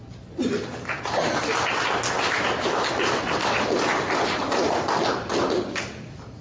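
Audience applauding: a small crowd clapping. It starts under a second in and dies away about six seconds in.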